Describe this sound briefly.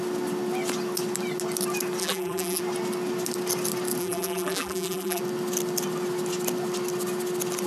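Small power drill run in several trigger bursts, each spinning up with a rising whine, boring holes in a wooden crankbait body.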